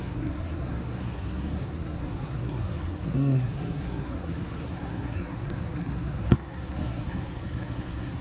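Steady low mechanical rumble with a constant hum, a brief falling voice sound about three and a half seconds in, and one sharp click about six and a half seconds in.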